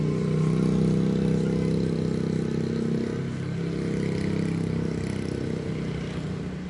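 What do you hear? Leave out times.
Roadside traffic of motorcycles and medium diesel dump trucks passing in a convoy on a rough road, engines running, with horn toots.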